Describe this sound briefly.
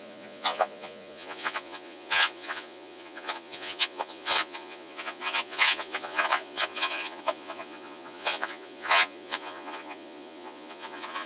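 Scattered clicks and knocks of clamps and a straightedge being set on a plywood panel.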